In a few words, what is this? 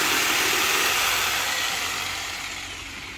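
power saw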